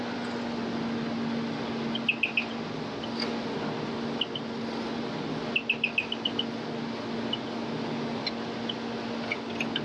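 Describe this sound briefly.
Gardner double-disc grinder running with a steady low hum.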